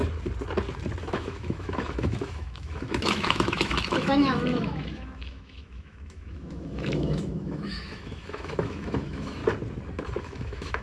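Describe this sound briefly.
Wooden stick stirring a frothy liquid-detergent mix in a plastic basin: continuous sloshing and swishing, with many short knocks and scrapes of the stick against the basin.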